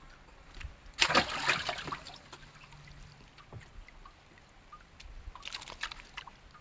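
River water splashing and sloshing as hands work in it over the side of a wooden boat. A louder splash comes about a second in, and a shorter one about five and a half seconds in.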